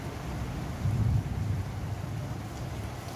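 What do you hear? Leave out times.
Steady downpour of rain drumming on corrugated tin roofs and leaves, with a few low swells underneath.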